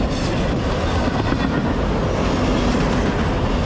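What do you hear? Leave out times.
Double-stack container freight cars rolling past close by: a steady rumble and clatter of steel wheels on the rails.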